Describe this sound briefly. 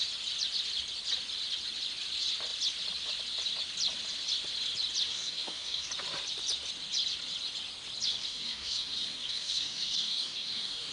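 Steady high insect chorus chirping outdoors.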